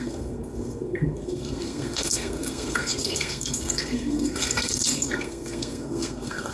Sound effects > Natural elements and explosions
WATRDrip-Samsung Galaxy Smartphone, MCU Cloth, Wet, Wring Out Nicholas Judy TDC
Wet cloth wringing out with drips.
cloth, drips, out, Phone-recording, water, wet, wring